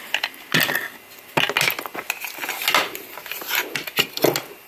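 Irregular light clicks and knocks of Zenith Trans-Oceanic radio parts being handled and set against the radio's case, about a dozen taps in all.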